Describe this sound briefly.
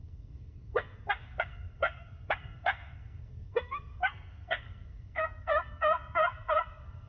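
Wild turkey yelps.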